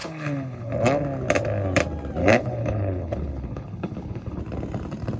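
Drag-racing car launching: a rapid, even popping stops just after the start, then the engine accelerates hard through several gears. Each gear rises in pitch and ends in a sharp crack at the shift, before the sound settles and fades.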